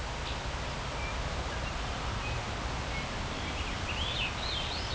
Soundscapes > Nature
Birds sing as the wind shuffles and sweeps through the reed canary grass. Insects and cars pass by.